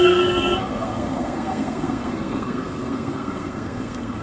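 Steady street traffic noise, with a short vehicle horn toot right at the start.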